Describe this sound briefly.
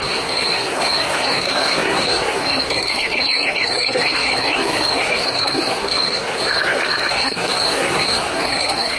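Night-time cricket chorus: a steady high chirping that pulses evenly.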